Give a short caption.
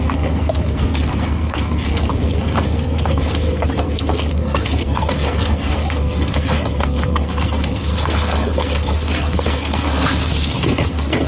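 Small boat's outboard motor running steadily at idle while the boat creeps along a trotline.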